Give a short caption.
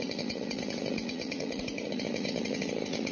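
Chainsaw engine running steadily at an even speed, with a few brief dips.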